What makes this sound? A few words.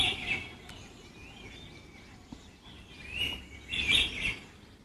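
bird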